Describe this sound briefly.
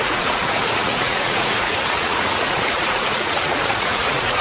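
Shallow river water running over a stony bed in a steady, even rush.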